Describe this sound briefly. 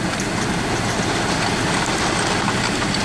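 Heavy rain falling steadily on a street and pavement, an even hiss with scattered sharper drip ticks and a low steady hum underneath.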